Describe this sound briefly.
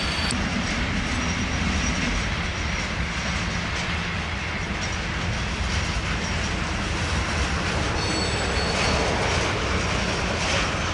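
Container freight train hauled by two METRANS class 386 Siemens Vectron electric locomotives passing close by: a continuous rumble of wheels on rail with drawn-out wheel squeal and, later, rhythmic clickety-clack over the rail joints.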